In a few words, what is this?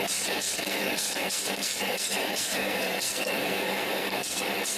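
spray can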